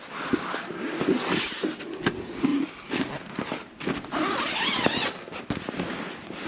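Canvas tent fabric rustling and scraping as the door flap is pushed aside by hand, with a few light knocks.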